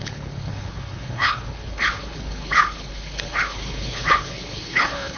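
Miniature pinscher barking: about ten short, sharp barks at irregular intervals.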